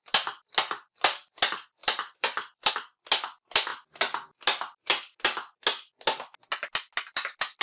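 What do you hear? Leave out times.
Handheld staple gun firing staples through an upholstery covering into a wooden frame.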